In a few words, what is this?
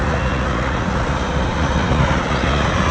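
model airplane engine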